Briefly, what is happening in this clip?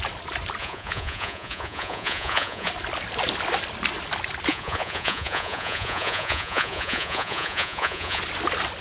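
Water sloshing and splashing as someone wades through a shallow river.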